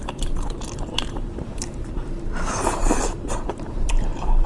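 Close-up eating of spicy stir-fried sea snails: wet chewing with frequent lip smacks and clicks. About two and a half seconds in comes a louder sucking slurp as the meat is drawn out of a shell.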